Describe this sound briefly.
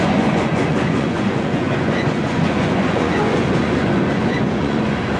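Freight train of covered hopper grain cars rolling past, wheels clattering steadily over the rails, with a grade-crossing bell dinging at an even pace.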